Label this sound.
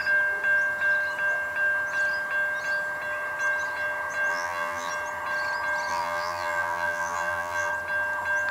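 crossing bell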